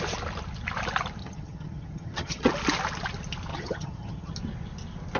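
Water splashing and trickling, with scattered short clicks, as a hooked yellow bagrid catfish is drawn out of the water.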